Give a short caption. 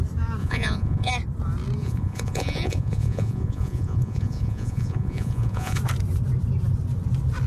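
Steady low rumble of a moving car's road and engine noise heard from inside the cabin, with faint voices now and then.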